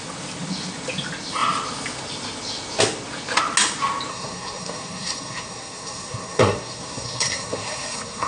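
Water dripping from a DeLonghi Dedica's steam wand into a stainless steel milk jug holding liquid: scattered drops, three of them loud sharp plinks with a short ring, and fainter drips between.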